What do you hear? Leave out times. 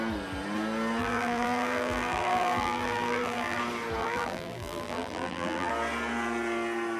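Model aircraft engine (OS Engines GT22 two-stroke gasoline single) pulling a radio-controlled Slick 540 through aerobatics. Its note rises and falls over and over as the plane climbs, dives and passes.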